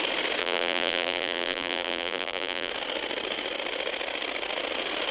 Poznan, Wilda district, yard of closed car school - high frequencies
walking around tall grass and bushes with a high frequency detector set to about 31kHz. Picking up the sound of feet going through the grass, grasshoppers chirping, some high notes of bird calls get registered too. so it's a mix of high frequencies and some of the ambience of the yard that the mics picked up anyway.